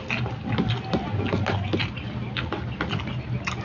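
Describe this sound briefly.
Close eating sounds: short wet clicks and smacks of chewing and of fingers working rice and sauced ribs, over a low steady hum.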